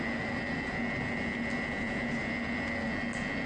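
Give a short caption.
Sheet of paper being folded and creased by hand on a tabletop: faint rustling and a few light clicks.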